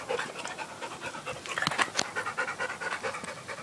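A Brittany dog panting with its mouth open.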